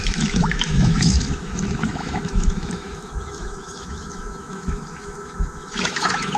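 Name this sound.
water splashing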